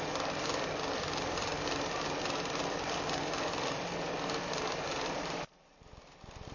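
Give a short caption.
Singer 36 carpet sewing machine running at speed: a steady, fast mechanical clatter.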